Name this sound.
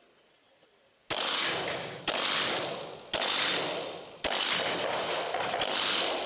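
handgun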